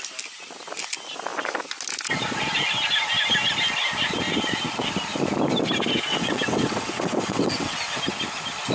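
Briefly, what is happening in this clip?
African elephants feeding in brush: irregular rustling and tearing of grass and twigs.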